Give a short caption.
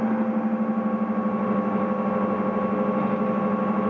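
A drag ski lift's bottom-station bullwheel and cable machinery running, giving a loud, steady hum of several droning tones.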